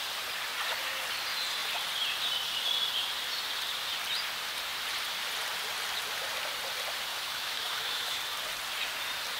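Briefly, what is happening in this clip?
Small waves lapping and splashing steadily at a sandy lake shore among reeds, with birds chirping briefly in the background a few times.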